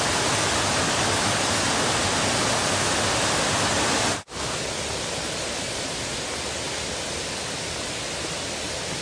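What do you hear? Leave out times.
Rushing water of a waterfall, a steady dense hiss with no lulls.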